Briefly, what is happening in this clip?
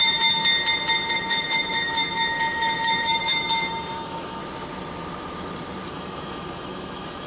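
Train wheels clicking over rail joints as railroad cars roll past.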